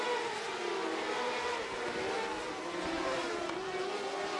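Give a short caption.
Winged sprint cars racing on a dirt oval, their V8 engines running continuously, the pitch rising and falling over and over as the cars go through the turns and down the straights.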